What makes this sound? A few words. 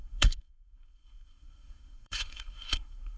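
shotgun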